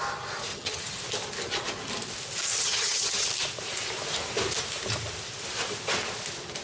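Sharp knife cutting the excess pressure-sensitive laminate off the edges of a mounted photo: faint scraping and small clicks, with a louder stretch of cutting for about a second around two and a half seconds in.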